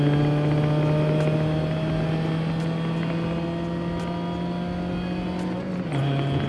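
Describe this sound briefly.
Supercharged 2007 Chevrolet Cobalt SS's 2.0-litre four-cylinder pulling under hard acceleration with supercharger whine, heard from inside the car.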